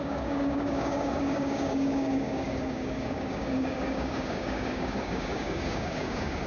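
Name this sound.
freight train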